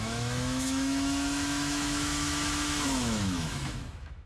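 Toyota 1JZ inline-six, the auxiliary engine that spins the exhaust-pulling turbo, revved up and held at high revs for about three seconds, then winding down as the throttle is let off.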